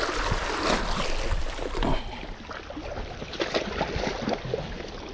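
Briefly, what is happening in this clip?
Small waves lapping and sloshing against shoreline rocks, swelling louder now and then.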